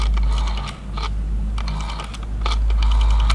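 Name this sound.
rotary phone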